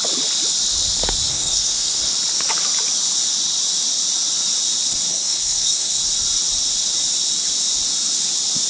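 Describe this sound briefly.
Steady high-pitched insect chorus.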